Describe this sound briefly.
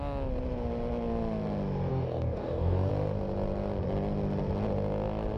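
Supermoto motorcycle engine heard from a camera mounted on the bike, revving hard through the gears: the pitch climbs in each gear and drops at each shift, again and again.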